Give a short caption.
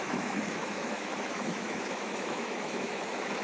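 Water running over mossy rocks in a small stream, a steady, even flowing noise with no break.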